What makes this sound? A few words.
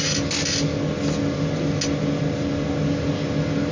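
tower crane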